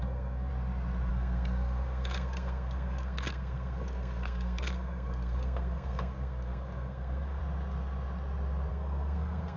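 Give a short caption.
Tigercat 1055 forwarder's diesel engine running steadily.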